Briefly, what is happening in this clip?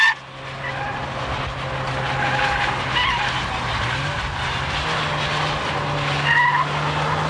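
Nissan Pulsar GTI-R's turbocharged SR20DET engine pulling hard through bends.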